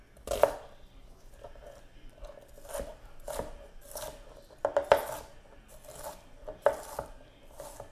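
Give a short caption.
Large kitchen knife cutting an onion on a plastic cutting board.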